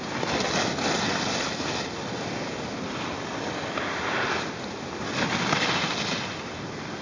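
Wind rushing over open snow in gusts, with a steady hiss that swells three times and then settles.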